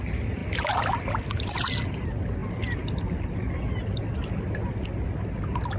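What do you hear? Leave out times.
Small waves lapping softly at the edge of a calm bay.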